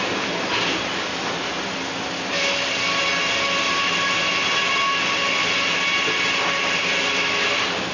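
Sawmill carriage and circle saw machinery running with a steady hum, with a sharp knock just under a second in. From about two and a half seconds to about eight seconds a steady whine of several high tones rides over the hum, then drops away.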